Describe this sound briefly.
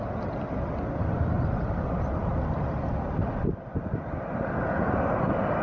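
Boeing 767 twin-engine jet airliner on final approach, flying low overhead: loud jet engine noise with a high whine that falls in pitch as it passes. After a sudden cut, another 767 is heard approaching from a distance.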